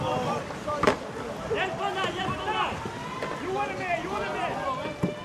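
Untranscribed voices calling out in the background, with a sharp knock about a second in and a fainter one near the end.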